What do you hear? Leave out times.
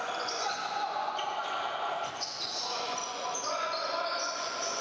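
Basketball game in a large, echoing gym: the ball bouncing on the floor, shoes squeaking, and players' voices calling out.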